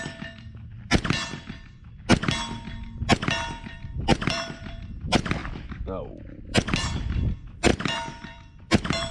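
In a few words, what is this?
pistol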